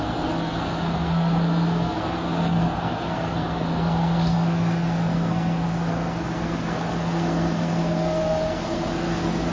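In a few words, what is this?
excavator engine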